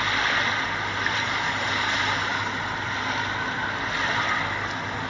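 Steady wash of shallow sea water and surf on a tidal beach: an even hiss with no distinct breaks, over a faint low hum.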